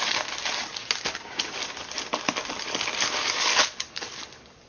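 Crumpled tissue-paper stuffing crinkling and rustling as it is pulled out of the toe of a leather loafer. The crackling is loudest just before it stops, about four seconds in.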